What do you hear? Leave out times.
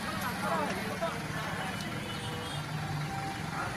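Vehicle horns honking in a traffic jam over a crowd of voices and running engines.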